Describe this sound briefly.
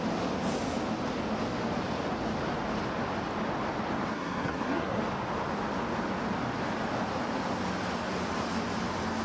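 Steady traffic noise from vehicles on an elevated expressway, an even rumble and hiss that barely changes.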